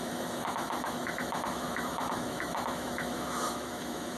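A quick, uneven run of about fifteen small clicks over two and a half seconds: buttons pressed in quick succession to scroll through a Kodi menu.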